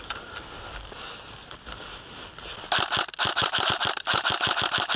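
Tokyo Marui HK416 DEVGRU electric airsoft rifle firing close up: two quick strings of sharp shots, about seven a second, with a brief break between them, starting about three seconds in.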